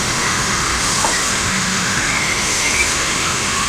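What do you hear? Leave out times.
Water hissing steadily from a salon shampoo-bowl hand sprayer rinsing hair color out of wet hair.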